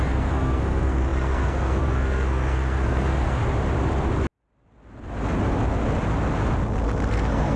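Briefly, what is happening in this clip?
Kawasaki Ninja 300's parallel-twin engine running at road speed under heavy wind and road noise on a helmet-mounted microphone.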